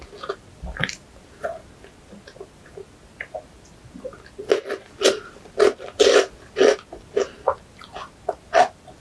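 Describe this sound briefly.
Close-miked eating sounds: a person biting and chewing.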